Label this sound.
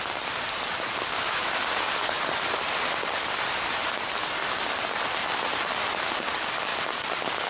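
rain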